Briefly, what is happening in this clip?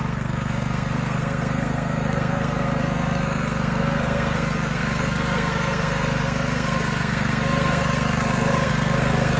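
Honda GX120 single-cylinder four-stroke engine on a small generator running steadily, now running okay after a carburettor clean.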